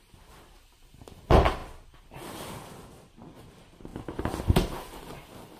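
Inflatable vinyl pool toy being stabbed with a screwdriver. A sharp, loud thump about one and a half seconds in is followed by air hissing out, and a second loud burst of vinyl rubbing with a thump comes around four and a half seconds in.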